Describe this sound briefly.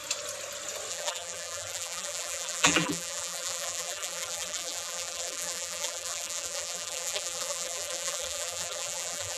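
Thick masala gravy simmering and sizzling in a pan.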